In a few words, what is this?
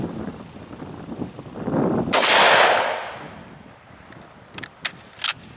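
rifle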